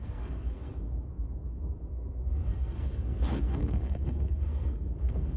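Steady low rumble of a car heard from inside the cabin, with rustling and a brief knock from the phone being handled around the middle.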